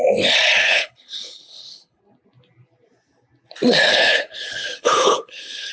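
A man's forceful, hissing breaths and strained exhalations while he pushes through lying leg curl reps to failure. There are two long breaths, a pause, then four shorter ones coming faster from about three and a half seconds in.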